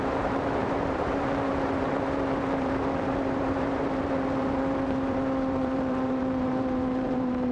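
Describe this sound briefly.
Model airplane's motor and propeller running at a steady high pitch, heard from a camera riding on the plane.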